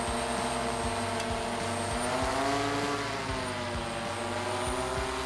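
Inspired Flight IF1200 heavy-lift drone's rotors whining in a steady hover, carrying a hydraulic cutter. The pitch rises about two and a half seconds in and settles back a second later as the drone lifts the tool away from the pole.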